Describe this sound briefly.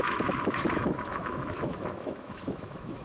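Norfolk & Western 475, a 4-8-0 steam locomotive, working hard as it approaches, its exhaust coming as a dense run of irregular chuffs.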